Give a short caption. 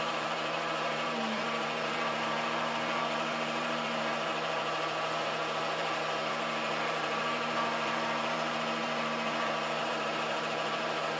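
Motor-driven MDF rose engine lathe running steadily through a cut, a continuous machine hum with several steady tones.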